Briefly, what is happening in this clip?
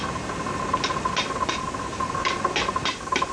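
Light, sharp metallic taps and clicks of a hammer and tongs on a hot letter-opener blank at the anvil, seating a glass marble in the steel. About twenty faint taps, irregular, sometimes two or three in quick succession.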